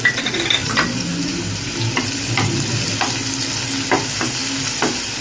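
Chopped onions sizzling in hot oil in a pan while being stirred, the utensil knocking and scraping against the pan every second or so.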